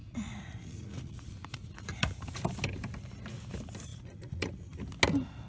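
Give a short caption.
Scattered metallic clicks, clinks and knocks of hand tools and metal parts being handled at a truck's clutch pedal assembly, over a low steady hum.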